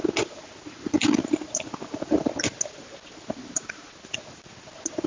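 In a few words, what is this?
chewing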